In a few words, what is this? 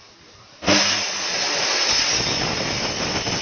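table saw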